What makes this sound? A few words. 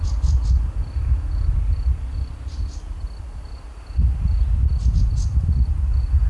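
insect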